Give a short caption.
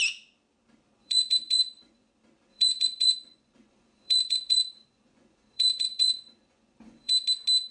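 Plug-in household gas detector alarming at propane: a loud, continuous, rapidly warbling high-pitched tone.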